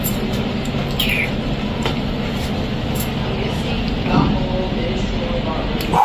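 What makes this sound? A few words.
room tone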